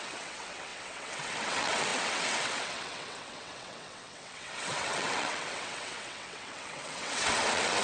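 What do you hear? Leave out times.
Small waves breaking and washing up the sand.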